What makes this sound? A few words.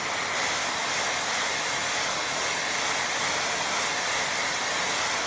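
hair dryer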